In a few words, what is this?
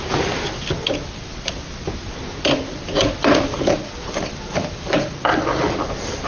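hand tools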